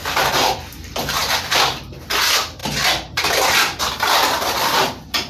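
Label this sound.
plastering trowel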